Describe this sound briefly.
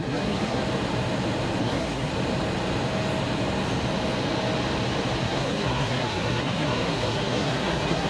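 Cabin noise inside an Embraer 175 jet taxiing: its GE CF34 turbofan engines at low taxi thrust give a steady hum and whine.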